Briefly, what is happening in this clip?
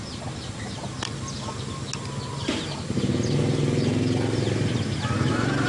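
Outdoor field ambience.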